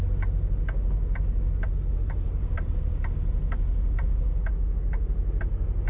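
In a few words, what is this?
turn signal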